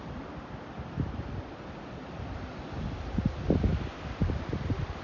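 Wind blowing over the microphone as a steady rush. Low gusts buffet it harder from about three seconds in.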